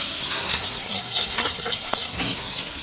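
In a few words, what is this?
chicken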